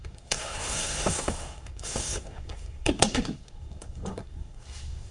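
Power drill-driver whirring in two short runs as it backs out a Phillips screw holding the hybrid battery's cooling fan, followed by a few sharp clicks and knocks of the screw and tool being handled.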